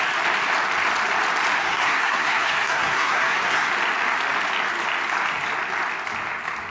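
Audience applauding steadily and fairly faintly, tapering off near the end.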